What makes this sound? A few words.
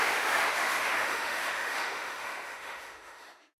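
applause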